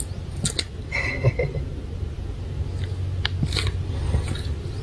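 Outdoor wind rumbling on the microphone, with scattered small clicks and rustles and a brief faint high chirp about a second in.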